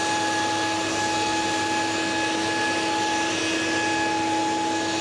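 A soft, steady hum made of a few held pure tones, with no change in pitch or level.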